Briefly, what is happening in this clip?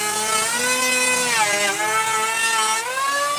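Electric hand planer running as it is pushed along a wooden plank.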